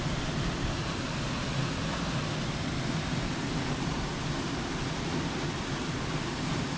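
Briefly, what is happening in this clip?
Steady outdoor rushing noise, even throughout.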